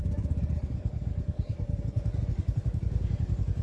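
Motorcycle engine running at low speed, heard from the rider's seat, with a dense, steady low pulsing.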